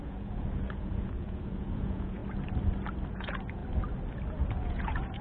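Water sloshing and lapping around a person wading in a pond, with small drips and light splashes over a steady low rumble.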